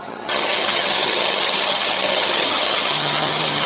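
Dental suction hissing steadily, starting abruptly about half a second in as it draws air and saliva from a patient's mouth during treatment.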